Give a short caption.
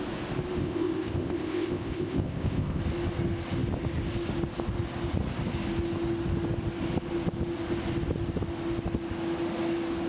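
Boeing 787-8 jet engines running at taxi power as the airliner rolls by, a steady tone over the noise, with strong wind buffeting the microphone.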